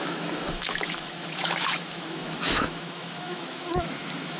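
Flying insects buzzing steadily, with a few short, sharp noises; the loudest comes about two and a half seconds in.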